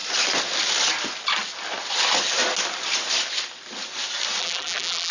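Plastic bubble wrap being pulled and unwound by hand, crinkling and rustling in irregular crackles.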